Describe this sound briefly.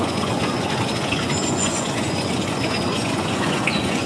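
Steady rushing background noise, like running water.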